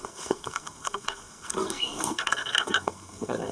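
Handling noise from a cardboard mailing box being turned over and its packing tape picked at with a small metal tool: rustling and scraping, with several sharp clicks and knocks.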